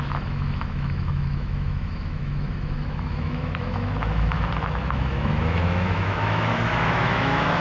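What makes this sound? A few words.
car exhaust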